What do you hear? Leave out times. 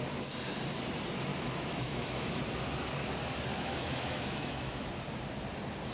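Hong Kong MTR Light Rail vehicles standing at a platform with their equipment running.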